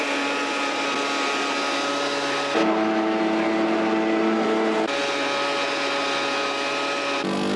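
Snowmobile engines running at steady revs. The engine note jumps abruptly to a different pitch about two and a half, four and a half and seven seconds in.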